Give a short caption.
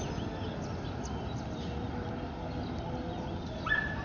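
The low rumble of thunder dying away, over a steady low noise.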